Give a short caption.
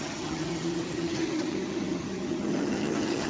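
Traffic on a rain-wet road: a steady engine hum with tyres hissing on the wet surface.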